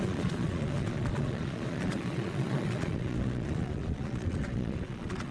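A ride-on miniature steam railway train running along its track, heard from on board: a steady rumble of the wheels on the rails, with scattered sharp clicks.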